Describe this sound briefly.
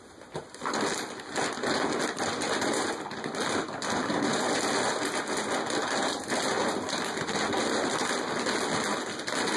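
Empty plastic dog food bag crinkling and rustling as a dog roots around inside it with its head in the bag. The crackling comes in irregular spells with brief lulls.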